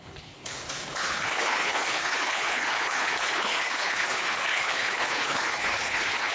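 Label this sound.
applause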